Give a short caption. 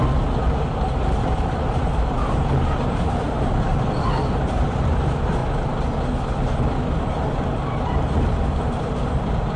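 Kashima Rinkai Railway 6000-series diesel railcar running along the line, heard inside the carriage: its vertical diesel engine running steadily together with the wheels' running noise on the rails.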